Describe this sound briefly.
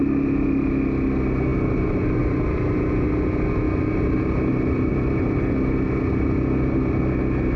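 Honda CB300F's single-cylinder engine running steadily at an even cruising speed.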